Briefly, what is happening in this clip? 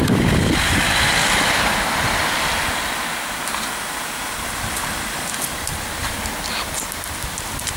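A car driving past close by.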